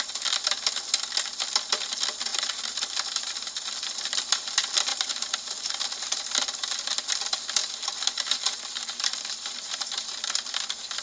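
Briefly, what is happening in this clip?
Steady rain falling on a window: an even hiss made of countless small, rapid drop taps that holds constant throughout.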